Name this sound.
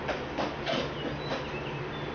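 wheelchair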